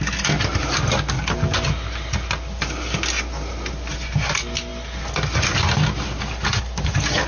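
Irregular small clicks, taps and rattles of a cassette player's plastic casing and circuit board being handled and turned over.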